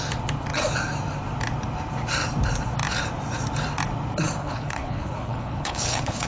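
A man's quiet laughter, with scattered short clicks and one louder knock about four and a half seconds in.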